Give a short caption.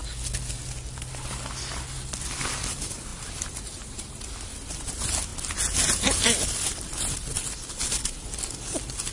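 Animals rustling and scuffling in their bedding.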